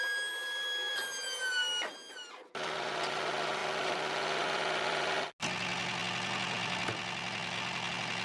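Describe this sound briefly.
Small electric motor of a homemade model tractor running with a steady hum.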